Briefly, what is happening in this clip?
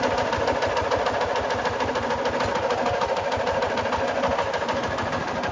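Kubota RT140 DI walking tractor's single-cylinder diesel engine running steadily with a rapid knocking beat as the tractor is driven across a field.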